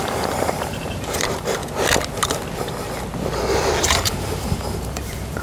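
Old caulk being picked and pulled off by hand around a PVC vent pipe on a metal roof: a few sharp clicks and taps, the loudest a little after one and a half seconds in, over a faint background.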